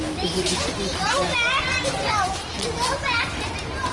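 Young children playing, their voices rising and falling in high, wavering calls and chatter, loudest about one and a half seconds in and again near the end, over a steady low background rumble.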